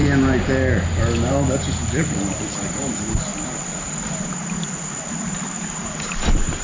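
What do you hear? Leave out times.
Steady high-pitched insect chorus.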